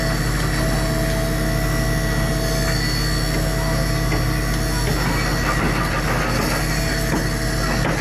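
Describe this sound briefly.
Tracked excavator fitted with a hydraulic breaker: its diesel engine runs steadily under rapid clattering and knocks as the breaker works the rock.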